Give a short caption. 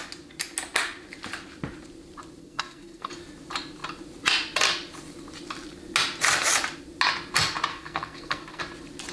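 Cordless drill/driver running bolts into a 700R4 transmission case in several short bursts.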